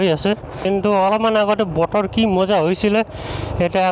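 Mostly a person talking, over steady wind and road noise from a moving motorcycle; the talk breaks off briefly near the end, leaving only the riding noise.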